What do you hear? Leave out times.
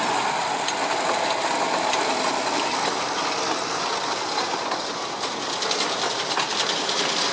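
Bord na Móna 3 ft gauge diesel peat trains running, with locomotive and wagon wheel noise on the rails.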